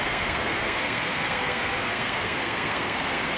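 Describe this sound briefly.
Steady, even outdoor background hiss, with no distinct events.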